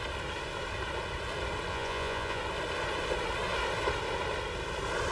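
Land Rover Discovery Series II wading slowly through a shallow stream: a steady rush and swish of water pushed around the wheels, with the engine running underneath and a steady wavering hum throughout.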